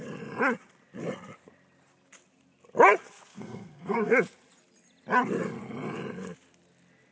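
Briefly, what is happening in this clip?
Doberman barking repeatedly at a small snake: short, sharp barks in irregular runs of two to four, with pauses between.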